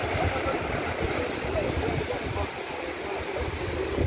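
Sea surf washing on a sandy beach under gusty wind buffeting the microphone, with faint men's voices and a short thump near the end.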